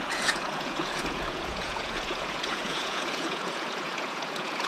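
Shallow stream water rushing steadily, running over and through a small aluminium gold sluice box.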